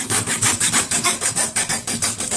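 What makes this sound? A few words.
hacksaw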